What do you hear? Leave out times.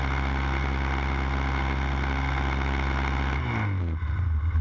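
Yamaha Raptor 700 sport quad's single-cylinder engine idling steadily.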